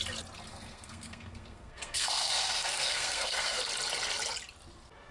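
Cloudy rinse water splashing as it is poured off a bowl of washed rice into a sink. Then a kitchen tap runs into the bowl in a steady rush for about two and a half seconds and stops suddenly.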